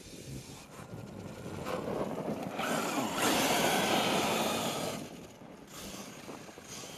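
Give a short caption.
HPI Savage Flux RC truck's brushless motor whining under throttle as its tyres churn and spray snow. It comes in bursts.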